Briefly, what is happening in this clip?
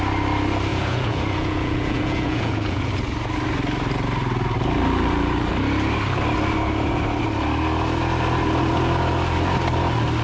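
Royal Enfield Himalayan's 411 cc single-cylinder engine running under way, its pitch rising and falling gently as the throttle changes.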